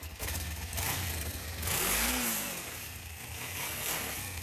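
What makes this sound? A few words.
motorcycle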